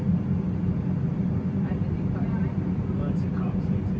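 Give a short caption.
A steady low rumble with a constant hum running through it.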